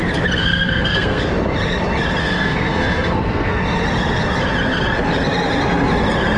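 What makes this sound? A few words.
go-kart tyres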